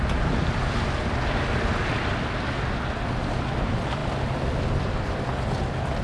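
Wind buffeting the microphone as it moves through the open lot: a steady rushing rumble, heaviest at the low end.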